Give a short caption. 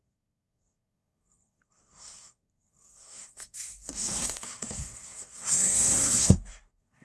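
A cardboard box being handled and turned over in the hands, making a scraping, rustling noise.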